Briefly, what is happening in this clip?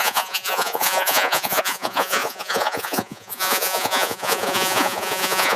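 Inflated latex modelling balloons (260s and heart balloons) being handled and twisted together, rubber rubbing and scraping against rubber in a continuous run of short strokes.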